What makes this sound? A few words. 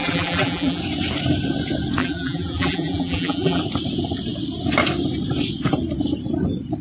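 frying oil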